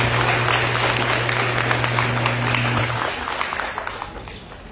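Audience applauding, the clapping dying away over the last second or so. A steady low hum runs underneath and cuts off about three seconds in.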